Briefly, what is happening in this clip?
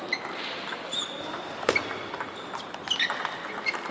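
Table tennis balls clicking and pinging off tables and rackets, irregular light taps from several tables in play over a steady hall hiss.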